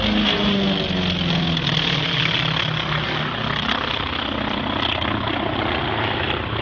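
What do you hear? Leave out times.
Propeller engines of two single-engine aerobatic planes flying by in formation.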